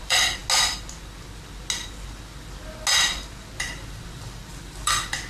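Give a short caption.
Metal spoon scraping and tapping against a glass baking dish as mashed potato is spread in it: about nine short ringing clinks at uneven intervals.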